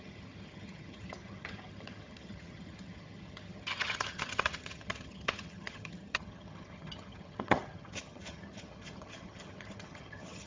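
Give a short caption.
Kitchen handling sounds: a spoon scooping a saucy stir-fry onto rice in a plastic lunchbox, with scattered clicks and knocks of utensils and containers.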